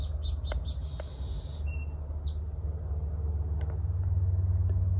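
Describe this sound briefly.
A steady low hum.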